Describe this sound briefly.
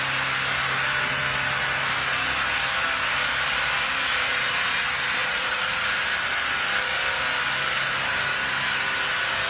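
Multi-blade circular rip saw cutting lengthwise through a log as it feeds through: a steady, loud sawing noise with a constant high whine.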